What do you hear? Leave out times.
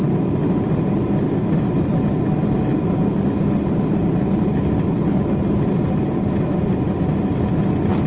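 Boeing 747-8's GEnx-2B turbofan engines heard from inside the cabin over the wing while the aircraft taxis.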